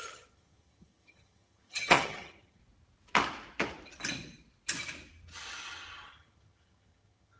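Heavily loaded barbell, about 340 lb, clanking and rattling through a jerk: one loud sharp clank about one and a half seconds in as the bar is driven overhead, then four quicker clanks and thuds over the next few seconds as it is caught and lowered back to the shoulders.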